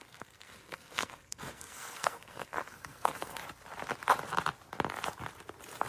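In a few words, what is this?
duct tape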